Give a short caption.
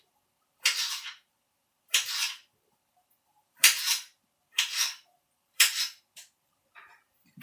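Knife cutting bamboo shoots on a cutting board.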